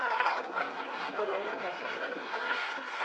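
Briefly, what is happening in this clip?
Radio-controlled model MiG-29 jet flying overhead, a steady high whine that fades gradually as it flies farther off.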